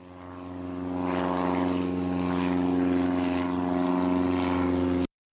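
Propeller airplane engine running steadily, fading in over about two seconds, then cutting off abruptly near the end.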